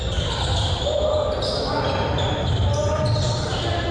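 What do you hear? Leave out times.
A basketball bouncing on a hardwood gym floor with repeated thuds, among indistinct voices of players and spectators, echoing in a large gym.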